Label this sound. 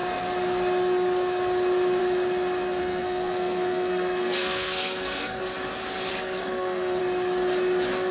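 vacuum cleaner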